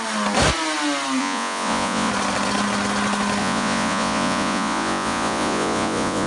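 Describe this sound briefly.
Suter MMX 500's V4 two-stroke racing engine running on the stand.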